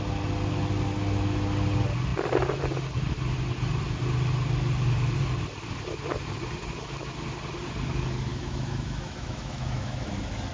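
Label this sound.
motor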